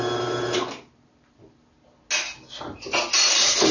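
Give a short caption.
Handling of a small plastic CNY embroidery machine on a workbench: clicks, knocks and scraping.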